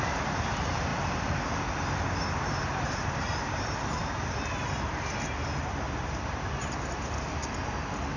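Norfolk Southern double-stack container freight train rolling away: a steady low rumble that slowly fades, with faint scattered clicks.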